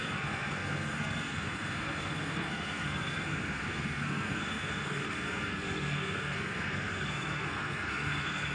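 Spiral boiling machine for meatballs and its roller conveyor running: a steady, loud mechanical din with a low hum underneath that swells now and then.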